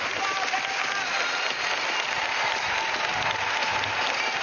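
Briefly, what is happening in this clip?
A large audience giving a standing ovation: steady, continuous applause with no break.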